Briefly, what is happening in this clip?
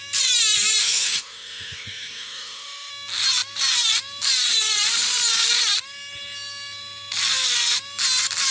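Dremel rotary tool grinding into fossil shell rock. Its high motor whine sags in pitch each time the bit bites, with gritty grinding in about five bursts. Between the bursts the motor spins free at a steady pitch.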